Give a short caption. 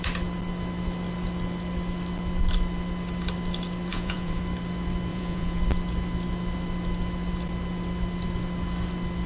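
Computer mouse and keyboard clicks, scattered and irregular, over a steady low electrical hum.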